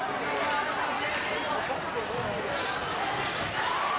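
Live basketball game sound: a basketball dribbling on the hardwood court over steady crowd chatter, with several short high-pitched squeaks of sneakers on the floor.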